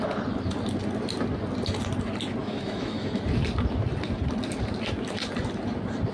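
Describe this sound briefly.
Mouth-close eating sounds of two people chewing and biting fried puri with chicken curry, with scattered soft clicks and squishes as fingers tear the bread and pick food off the plate.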